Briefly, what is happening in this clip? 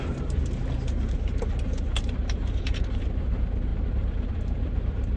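Vehicle engine idling, a steady low rumble heard from inside the cab.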